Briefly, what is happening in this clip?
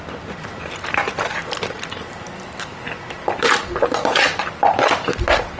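Close-miked chewing and crunching of food, with a spoon scraping and clicking in a plastic food tub.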